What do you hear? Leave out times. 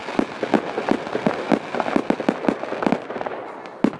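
Aerial fireworks bursting in rapid succession: many sharp bangs and pops over dense crackling.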